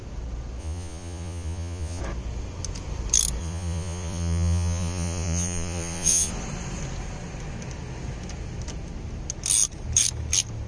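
Ratchet wrench tightening the nut on a car battery's positive terminal: a few sharp metal clicks, with a quicker run of them near the end, over a steady low rumble.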